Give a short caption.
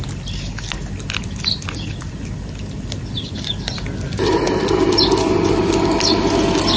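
A kitten licking and chewing a squeeze-tube cat treat: small, quick wet clicks.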